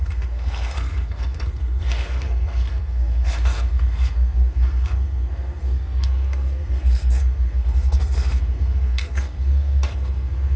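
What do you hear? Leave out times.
A spoon stirring and scraping in a cooking pan, in short strokes over the first two-thirds, heaviest just before they stop. A steady low rumble runs underneath.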